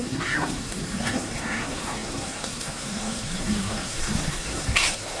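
Small whole fish sizzling as they stir-fry in a metal wok, with a metal spatula stirring and scraping through them. A sharp clack about five seconds in.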